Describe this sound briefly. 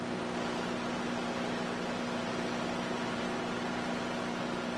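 Light aircraft's propeller engine running steadily in cruise flight: a constant drone with a low, even hum, mixed with rushing airflow noise.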